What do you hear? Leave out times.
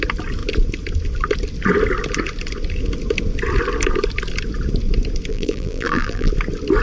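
Underwater sound picked up by a submerged camera: muffled water gurgling and sloshing over a steady low rumble.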